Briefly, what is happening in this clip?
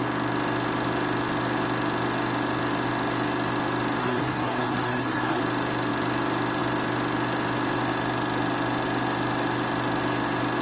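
Steady, loud motor hum and whir of a 16mm film projector running at constant speed, unchanging throughout.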